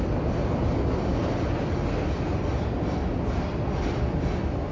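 Chicago CTA Blue Line subway train running, heard from inside the passenger car as a steady noise of wheels on track.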